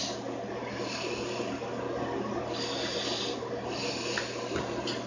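A person breathing close to the microphone: short bursts of breathy noise about every second and a half, over a steady low hum.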